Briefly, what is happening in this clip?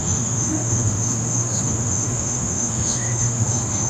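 A steady, high-pitched insect chorus.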